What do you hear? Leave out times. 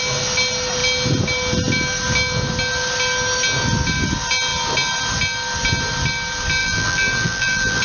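Nickel Plate Road 765, a 2-8-4 Berkshire steam locomotive, approaching slowly with a steady hiss of steam and its bell ringing at an even beat.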